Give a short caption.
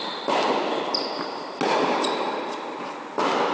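Tennis rally in a large indoor hall.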